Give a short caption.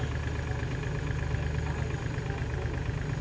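Kubota tractor's diesel engine idling steadily, with no revving.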